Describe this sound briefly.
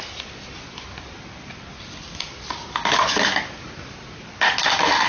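Blind-box packaging being handled and opened: a faint crinkle.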